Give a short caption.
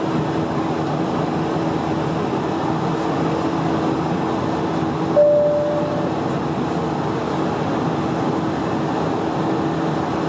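Steady in-cabin drone of an Airbus A320's IAE V2500 turbofans and rushing airflow during the climb after takeoff, with a constant hum underneath.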